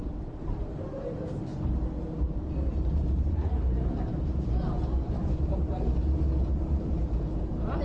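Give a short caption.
Interior running noise of a Hong Kong MTR Light Rail car rolling into a stop.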